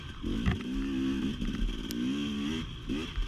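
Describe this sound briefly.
2017 KTM 250 XC-W two-stroke dirt bike engine working hard off-road.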